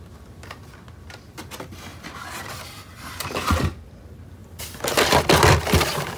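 A hand rummaging in a cardboard box of carded die-cast cars: cardboard and plastic blister packs rustle and scrape. There are a few light clicks at first, and the loudest scraping comes in the last couple of seconds.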